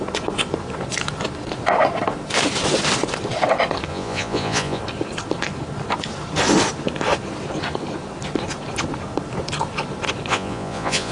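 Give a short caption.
Close-miked eating sounds: wet chewing and lip smacks on a mouthful of soft cream cake, with a metal spoon scooping and clicking against the plate. The sounds come as scattered short clicks and smacks, a few louder than the rest.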